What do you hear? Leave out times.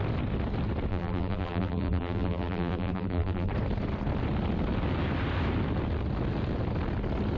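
Gyroplane in flight heard from its open cockpit: a steady engine and propeller drone under heavy wind rush on the microphone.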